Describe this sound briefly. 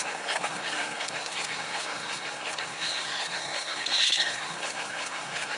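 Small hardware handled on a wooden tabletop: scattered light clicks and taps of metal screws, binding posts and tools being picked up and set down.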